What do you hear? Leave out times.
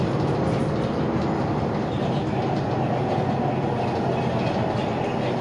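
Mercedes-Benz Citaro O530G articulated city bus heard from inside the passenger cabin as it gets under way.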